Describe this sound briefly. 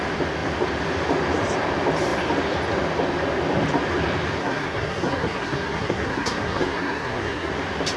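Passenger coach running at speed, heard from inside: a steady rumble of wheels on the rails, with scattered light clicks.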